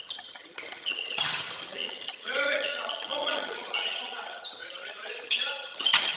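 Volleyball rally in an echoing sports hall: the ball is struck with a few sharp smacks, about four over the stretch, two of them close together near the end, while players call and shout to each other.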